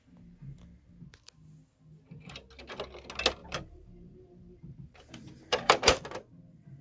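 Hard plastic clicking and rattling in two short bursts, about two and a half seconds in and again, louder, about five and a half seconds in, as the clear plastic canopy of an Action Man Silver Speeder toy car is gripped and moved.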